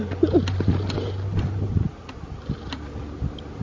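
A woman laughs briefly about half a second in, over a steady low hum that fades about two seconds in, with a few light handling clicks.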